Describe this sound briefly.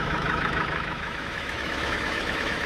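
Homemade band sawmill running steadily.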